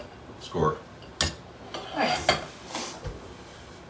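A metal utensil clinking against a glass bowl as ground beef is scooped out, with a few sharp clinks spread over the seconds.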